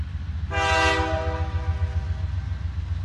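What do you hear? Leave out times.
GE Dash 9-44CW diesel locomotive approaching with its engine rumbling steadily, sounding its air horn in separate blasts.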